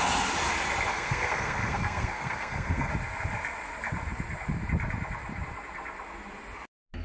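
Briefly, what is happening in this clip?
Locomotive running on its own past the platform at speed.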